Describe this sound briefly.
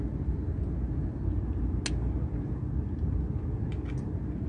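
Wind rumbling steadily on the microphone, with scattered small clicks and crackles from fingers handling a piece of bait.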